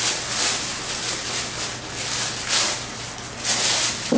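Thin plastic shopping bag rustling and crinkling in repeated swells as it is opened and pulled over a canvas.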